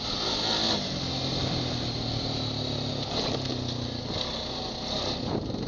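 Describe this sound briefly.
ATV engine running under way, its pitch rising and falling with throttle and gear changes.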